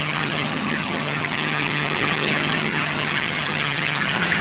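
Rain-swollen small stream rushing fast along a ditch, with a steady motorcycle engine humming from about one and a half seconds in.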